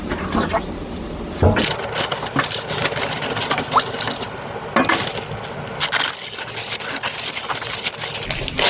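Plastic film crinkling and foam packing scraping as a heavy plastic-wrapped device is lifted out and handled, with sharp knocks about one and a half seconds in and about four and a half seconds in.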